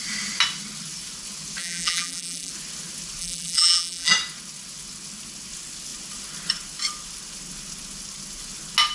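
A spoon clinking and scraping against a ceramic bowl as rice is packed into it: a few sharp clinks, the loudest pair about three and a half seconds in. A steady low hum from a kitchen extractor fan runs underneath.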